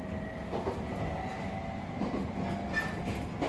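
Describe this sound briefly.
Interior running sound of a JR East 701 series electric train, heard inside its motor car.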